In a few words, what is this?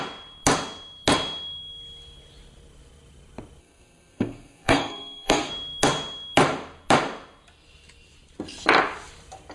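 hammer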